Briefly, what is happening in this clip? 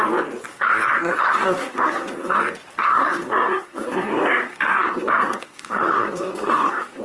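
A litter of puppies play-fighting.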